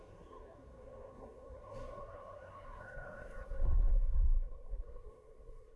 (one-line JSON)
{"title": "Mikocheni B, Dar es Salaam, Tanzania - Early morning from the roof of CEFA, suburban Dar es Salaam", "date": "2016-10-22 04:44:00", "description": "Just before sunrise, recorded with a zoom X4 from a rooftop. Nice local ambiances of the neighbourhood, with several muezzin singing in the distance, some roosters and the sounds of the streets making up around.", "latitude": "-6.75", "longitude": "39.24", "altitude": "10", "timezone": "Africa/Dar_es_Salaam"}